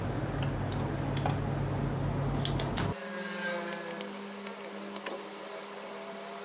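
Sharp clicks and taps of desoldering work on a charger's circuit board, a soldering iron and a spring-loaded solder sucker pulling the MOSFETs, a few clicks in quick succession near the middle. Under the first half runs a steady low hum that cuts off abruptly about three seconds in.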